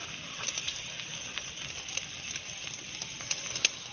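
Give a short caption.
Aloo paratha frying on a black iron pan.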